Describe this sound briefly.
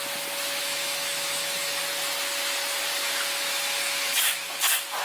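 Pneumatic nail gun firing about ten single sharp shots at irregular intervals as wooden frame pieces are nailed together.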